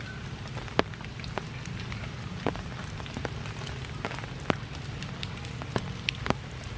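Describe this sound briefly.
Steady rain falling.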